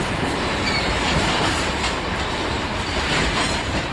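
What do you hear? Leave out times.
Grain hopper wagons of a freight train rolling past, wheels clicking over the rail joints with occasional faint wheel squeal.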